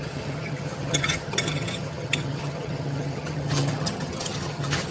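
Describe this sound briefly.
Metal fork clinking and scraping against a ceramic plate while picking through dressed salad, in irregular clicks, some of them in quick clusters, over a steady low hum.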